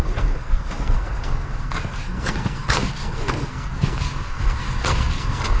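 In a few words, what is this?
footsteps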